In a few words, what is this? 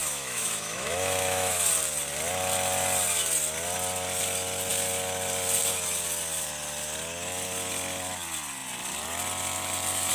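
brush cutter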